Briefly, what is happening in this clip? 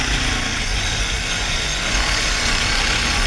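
Honda 450 ATV engine running under throttle on a snowy trail, revving up and easing off as it goes.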